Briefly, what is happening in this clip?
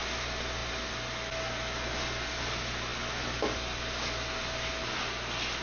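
Metal clanks and knocks as a wire-mesh skimmer scoops fried fish cakes from the fryer and tips them onto a perforated steel draining tray.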